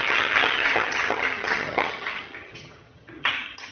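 Audience applause dying away: a dense patter of clapping that thins to a few scattered claps near the end.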